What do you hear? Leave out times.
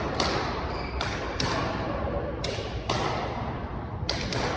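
Badminton rackets striking shuttlecocks.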